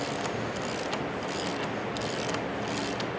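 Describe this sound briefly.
Hand ratchet clicking as it is swung back and forth to turn the forcing screw of a bearing puller, drawing a bearing off a manual transmission mainshaft.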